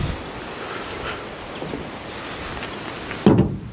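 Rustling of someone walking through tall weeds with light outdoor wind, then one sharp knock near the end.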